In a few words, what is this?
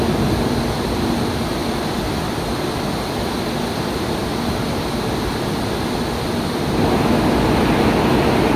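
train station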